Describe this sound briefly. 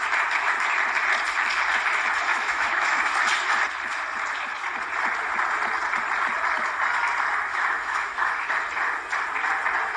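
A crowd applauding, dense and steady, in celebration of the announced winning vote.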